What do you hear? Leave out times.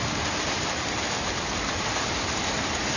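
Steady rain pattering down.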